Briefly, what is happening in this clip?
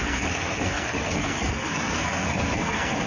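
Open-top freight wagons of a long train rolling past close by, with a steady noise of steel wheels running on the rails.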